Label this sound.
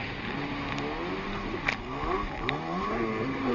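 jet ski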